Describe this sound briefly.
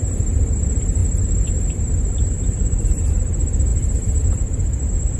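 Insect trilling on one high, unbroken note over a steady low rumble.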